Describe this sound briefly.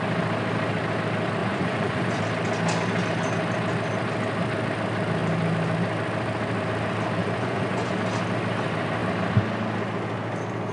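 Balboa Island ferry's engine idling steadily.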